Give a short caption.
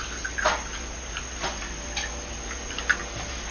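Water being scooped out by hand into a plastic bucket: a few small, scattered splashes and drips.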